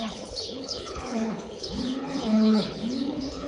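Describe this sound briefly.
Dairy cows, Holsteins, mooing again and again: shorter, lower calls throughout.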